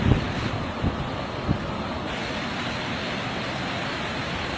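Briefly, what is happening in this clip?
Steady rushing noise of a storm over flooded streets.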